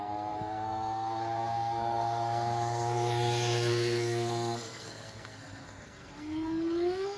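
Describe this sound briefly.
Electric ducted fan of a radio-controlled Saab Viggen model jet flying past.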